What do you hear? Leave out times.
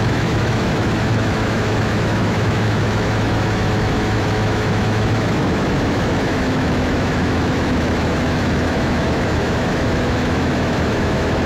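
The 55cc gas engine of a 30% Yak 54 radio-control aerobatic airplane in flight, loud through a small camera microphone mounted on the wing.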